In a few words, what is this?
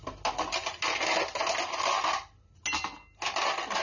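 ice cubes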